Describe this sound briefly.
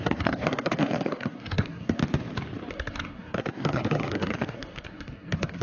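Aerial firework shells bursting one after another.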